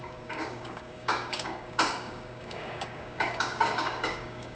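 Irregular metal clicks and scrapes of a 5 mm Allen key working the bolts that hold a tinting-machine pump in place, loosening them.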